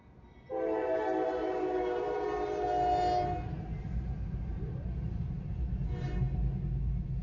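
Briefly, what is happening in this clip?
Norfolk Southern diesel freight locomotive's air horn: a short blast.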